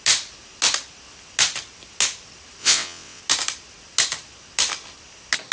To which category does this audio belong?
Sound effects > Human sounds and actions